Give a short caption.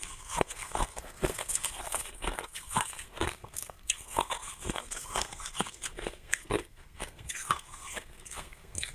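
Close-miked ice eating: thin sheets of clear ice and crushed ice bitten and chewed, cracking between the teeth in many sharp, closely spaced crunches.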